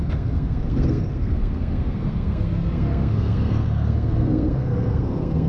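Honda Trail 110 motorcycle on the move: its engine running under a steady low rumble of road and wind noise on the rider's camera.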